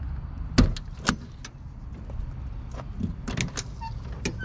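Doors or latches on a parked truck being handled: a few sharp clicks and knocks, the loudest about a second in, over a steady low rumble.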